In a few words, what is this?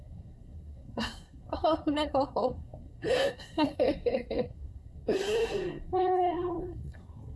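voice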